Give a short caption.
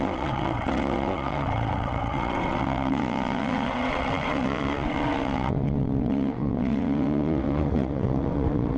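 Dirt bike engine running under way, revving up and down again and again as the rider rolls on and off the throttle.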